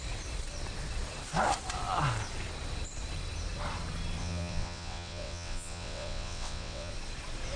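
Wild outdoor ambience under a low steady drone. There is one brief falling call about a second in, then from the middle onward short chirping animal calls, repeated about twice a second.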